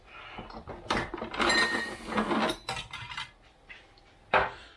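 Jars and bottles clinking and knocking together as a hand rummages through a crowded kitchen cupboard for the salt, followed by a single sharp knock about four and a half seconds in.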